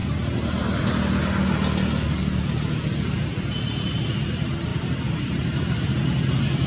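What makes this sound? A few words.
traffic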